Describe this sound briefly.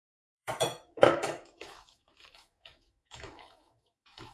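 Irregular clinks and knocks of a spoon and a bowl as minced meat for cutlets is stirred and mixed.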